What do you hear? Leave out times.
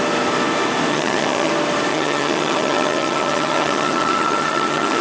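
Müller Martini Progress two-colour web offset press running steadily at speed, paper web feeding through: an even mechanical drone with a constant high whine over it.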